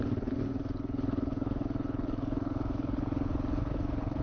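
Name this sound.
motorcycle engine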